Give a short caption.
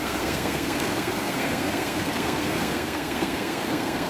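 Fast-flowing mountain creek rushing over rocks in shallow whitewater riffles, a steady, unbroken rush of water.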